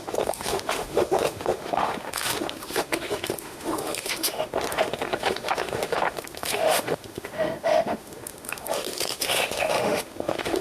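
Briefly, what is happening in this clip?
Close-miked eating: crunchy bites and chewing throughout.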